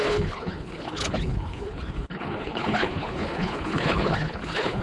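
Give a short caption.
Water splashing and slapping against the hull of a Hobie kayak moving through choppy sea, with wind on the microphone.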